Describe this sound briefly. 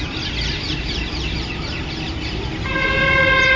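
Many small birds chirping together over a low steady rumble.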